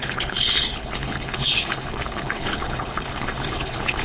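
Thick tamarind dried-fish curry simmering and bubbling in a steel pot, with a ladle stirring and scraping through it a couple of times in the first two seconds.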